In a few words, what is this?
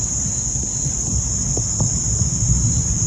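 insects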